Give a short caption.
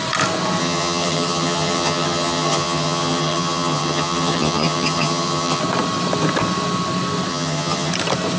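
Scattered clicks and knocks of plastic centre-console trim in a Ford Figo being handled and worked loose around the gear lever, over a steady background hum.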